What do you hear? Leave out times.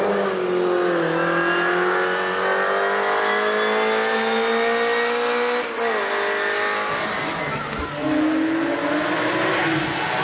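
Hill-climb race car engines revving hard, the pitch climbing through each gear and dropping at every shift.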